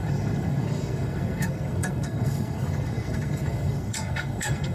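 A few light metallic clinks of clutch pressure-plate bolts being handled and threaded in by hand, most of them near the end, over a steady low hum.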